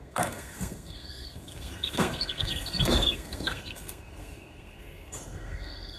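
Small birds chirping in quick twittering calls, with a few soft thumps and rustles of bedding as someone shifts on a bed and pats a pillow.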